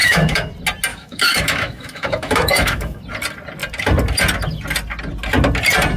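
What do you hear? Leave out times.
Original 1960 Ford bumper jack being lowered by working its handle up and down.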